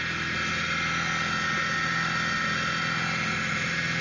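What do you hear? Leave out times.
Small benchtop CNC mill cutting acetal plastic with a 1/4-inch two-flute carbide end mill, its spindle at 2500 rpm giving a steady high whine.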